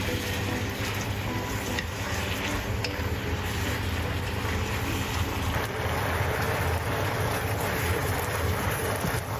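Amaranth leaves sizzling steadily in a wok in a watery fermented bean curd sauce while a wooden spatula stirs and tosses them. The sizzle grows a little fuller about halfway through.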